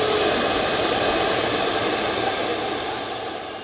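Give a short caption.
RC model jet's miniature gas turbine whining.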